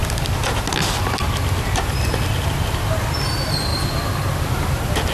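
Forest ambience: a steady low rumble, with a few sharp clicks in the first two seconds and once more near the end, and a few faint high chirps in the middle.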